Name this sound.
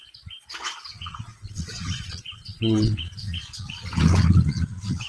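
water splashing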